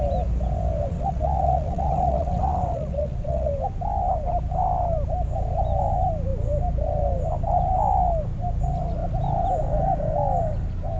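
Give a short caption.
Doves cooing: a long run of short, rapid, repeated coos with a couple of brief pauses. A steady low rumble runs underneath.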